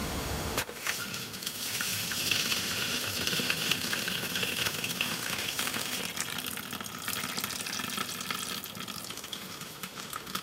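Dashi stock being poured from a saucepan through a paper-towel-lined strainer into a bowl: a faint, steady trickle of liquid.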